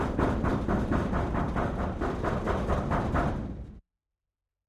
door metal knock heavy bang from other side
recorded with Sony PCM-D50, Tascam DAP1 DAT with AT835 stereo mic, or Zoom H2
bang, door, from, heavy, knock, metal, other, side